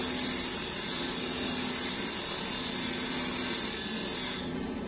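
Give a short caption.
Abrasive scraping of the steel blank of a forged fishtail gouge being shaped.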